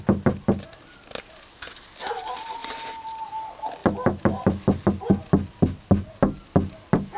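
Knuckles knocking on the inside of a Honda Civic's steel roof panel coated with Elemental Designs paint-on sound deadener, testing how well the coating damps the panel. A quick run of knocks at the start, then after a pause an even run of about three knocks a second.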